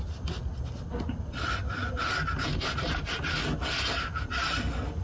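Chalk scratching on cotton fabric along the edge of a clear ruler as a guideline is drawn: a run of faint short strokes, thickest from about one and a half to five seconds in.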